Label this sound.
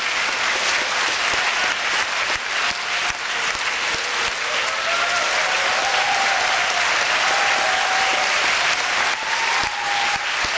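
audience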